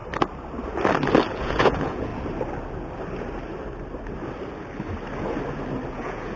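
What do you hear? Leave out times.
Wind buffeting the microphone over waves washing against shore rocks, a steady rushing noise.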